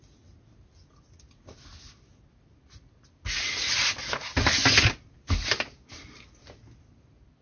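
Rubbing and rustling of hands against paper and a small plastic model part: a soft rub about one and a half seconds in, then a sudden, louder scratchy rubbing starting about three and a half seconds in, running for under two seconds, followed by two shorter strokes.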